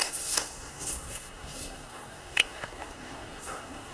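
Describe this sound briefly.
Eggs, bacon, sausage and hash browns frying on a Blackstone flat-top griddle, with eggs sizzling in butter and oil: a soft hiss with scattered crackles and pops of hot fat.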